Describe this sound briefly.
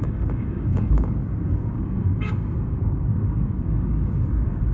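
Road and engine noise heard from inside a moving car in dense city traffic.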